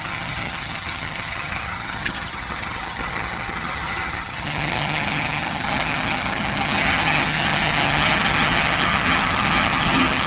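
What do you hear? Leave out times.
Zetor Proxima 90 Plus forestry tractor's diesel engine running steadily, with a few short knocks early on.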